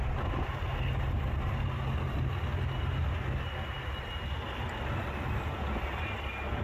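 Axial SCX10 II radio-controlled rock crawler's electric motor and gearbox whining faintly as it crawls, over a steady low rumble.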